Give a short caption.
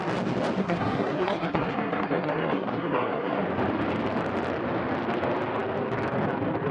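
Lockheed Martin F-35A's single Pratt & Whitney F135 afterburning turbofan on a flypast.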